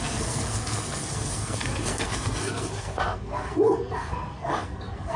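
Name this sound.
dog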